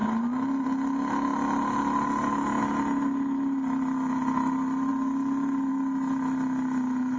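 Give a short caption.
A pulling truck's engine held at full throttle while it drags a weight sled down the track.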